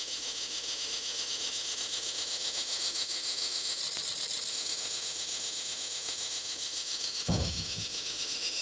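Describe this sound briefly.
A few clicks and a knock from handling a USB humping dog toy.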